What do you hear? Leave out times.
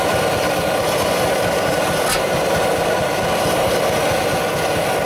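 Single-cylinder hot-bulb tractor engine running steadily with a fast, even exhaust beat.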